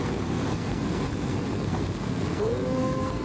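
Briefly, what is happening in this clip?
Steady cabin noise of a Boeing 737-800 on final approach, a low, even roar of its CFM56 turbofans and airflow heard from a window seat. Faint voices are heard beneath it in places.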